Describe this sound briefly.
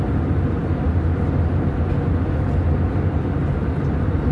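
Airbus A320neo cabin noise in flight, heard from a window seat beside the engine: a steady, even drone of engine and airflow with a strong low rumble.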